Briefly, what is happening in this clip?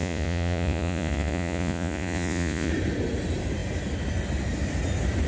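Freight cars of a passing freight train rolling by, their steel wheels running and clattering on the rails.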